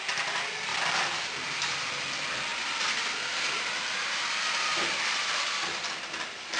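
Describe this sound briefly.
Two Lego 9V trains (sets 4559 Cargo Railway and 4560 Railway Express) running on plastic track. Their electric motors whine, rising and falling in pitch, over a steady clatter of wheels on the rails, with sharp clicks now and then.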